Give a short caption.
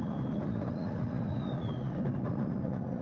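Sped-up ride inside a Yutong E12 electric bus: steady road and running noise, with a thin high whine that rises and falls as the bus speeds up and slows.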